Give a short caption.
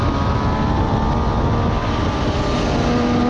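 Motorcycle engine at speed on a race track, heard onboard under heavy wind rush.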